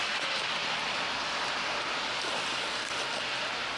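Steady hiss of rain and wet outdoor noise, with a few short clicks about three seconds in.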